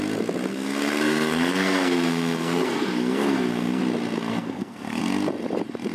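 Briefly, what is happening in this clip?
Arctic Cat Wildcat side-by-side's engine working hard as the machine crawls up a steep rock ledge.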